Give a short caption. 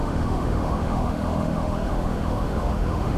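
Emergency siren on the move, yelping up and down rapidly and without a break, over the steady drone of a running vehicle engine.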